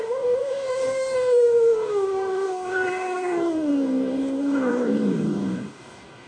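Feral long-haired tabby cat giving one long, drawn-out yowl that slides slowly down in pitch and stops about six seconds in. It is a frightened cat's defensive warning while being stroked with a grooming glove.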